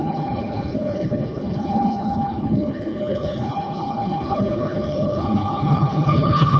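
Passenger train rolling past, steel wheels on the rails, under a two-tone warning alarm that alternates high and low about once a second. Near the end a low engine sound and a steady higher tone swell as an oncoming train with its headlight on approaches.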